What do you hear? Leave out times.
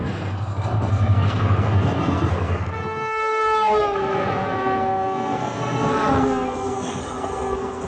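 Indian Railways train passing at speed: rumble and rattle of the wheels on the track.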